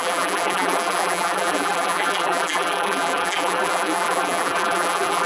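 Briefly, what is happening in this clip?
Boudin burger patties sizzling on a charcoal kettle grill, a steady hiss.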